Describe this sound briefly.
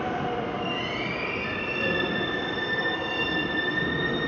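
Seoul Subway Line 5 train pulling into a station, its running rumble joined by high steel wheel squeal.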